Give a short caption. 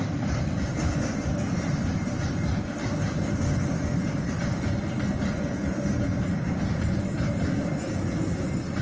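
Freight train's container wagons rolling steadily past, wheels clattering over the rails.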